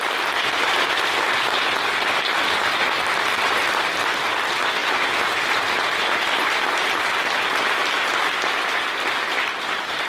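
A large auditorium audience of students applauding steadily, the clapping thinning a little near the end.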